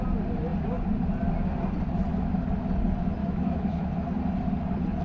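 Boat engine running steadily, heard from on board as an even low drone.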